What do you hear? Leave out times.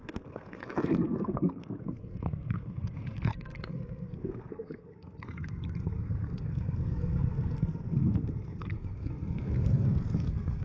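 Steady boat engine hum with water sloshing and gurgling close to the microphone.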